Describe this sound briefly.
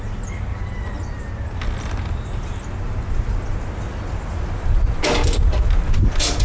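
Several sharp knocks and clicks as an aftermarket bumper impact strip and its clips are pushed and snapped against a car bumper.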